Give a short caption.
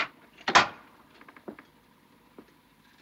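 Wooden door being shut and latched.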